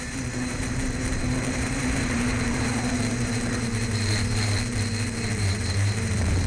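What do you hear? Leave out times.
A tricopter's electric motors and propellers hum steadily, heard close up from a camera on the craft, over a rushing hiss.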